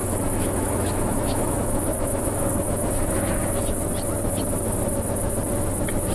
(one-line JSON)
{"title": "Szczęsne, Pole-tory - Village turned to suburb", "date": "2009-09-08 18:43:00", "description": "Crickets, dog barking, some ordinary suburb noises from distance.", "latitude": "53.74", "longitude": "20.56", "altitude": "122", "timezone": "Europe/Warsaw"}